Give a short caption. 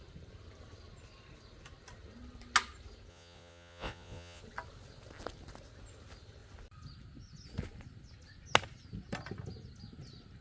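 Occasional sharp knocks and clicks at irregular times over a quiet background, with faint bird chirps.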